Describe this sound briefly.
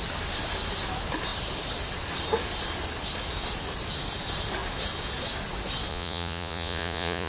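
Low, steady distant rumble of an Airbus A350-900's Rolls-Royce Trent XWB jet engines as it climbs away, with a constant high chirring of insects over it.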